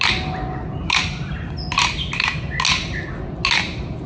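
Hula sticks struck together by dancers: sharp, dry clacks roughly once a second, a few coming in quicker pairs.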